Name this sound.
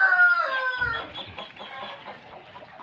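rooster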